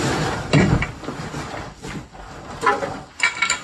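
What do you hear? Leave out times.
Scattered light knocks, clunks and rustles of someone climbing down through a crawl-space hatch in the floor.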